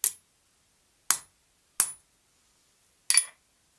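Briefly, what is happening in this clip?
Blacksmith's hand hammer striking a small red-hot steel heart on an anvil.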